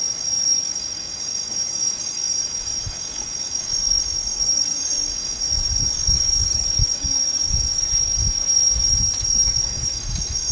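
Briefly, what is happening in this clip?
Steady, high-pitched chorus of insects trilling without a break.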